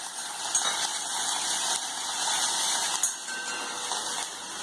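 Fresh curry leaves sizzling in hot oil in a stainless steel kadhai with mustard seeds, cumin and green chilli: a steady hiss with a couple of sharp pops.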